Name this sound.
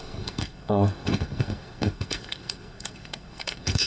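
clicks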